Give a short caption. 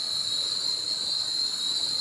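Steady insect chorus, a high continuous chirring that neither starts nor stops.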